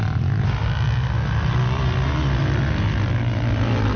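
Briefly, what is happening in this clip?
Several motocross dirt bikes racing together, their engines blending into a steady drone with some rising and falling revs.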